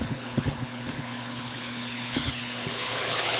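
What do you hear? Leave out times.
Vacuum cleaner running with its hose nozzle sucking up shredded paper, pom-poms, feathers and confetti from a carpet: a steady motor hum with a high whine, and constant crunchy clicking and rattling as debris is pulled into the hose.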